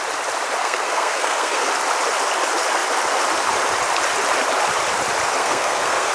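Small mountain creek running over a shallow cobble riffle: a steady rush of water.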